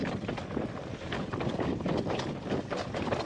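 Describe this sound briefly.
Wind buffeting the microphone in gusts over the sound of a mountain bike rolling fast on a rocky gravel trail, with frequent sharp clicks and rattles from the tyres and bike on loose stones.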